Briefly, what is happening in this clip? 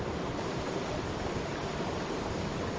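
Creek water flowing: a steady, even rush with no break.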